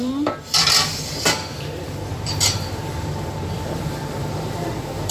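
Dishes clinking against a metal wire dish drying rack as they are handled: several sharp clinks, with a louder double clink near the end, over a steady low hum.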